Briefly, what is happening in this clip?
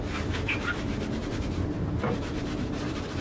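A cloth rubbing wood wax into wooden deck boards in repeated strokes, with a few sharp clicks along the way.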